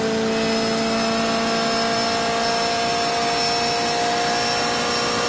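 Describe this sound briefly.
Onboard sound of a BMW M3 DTM race car's V8 engine at full race pace.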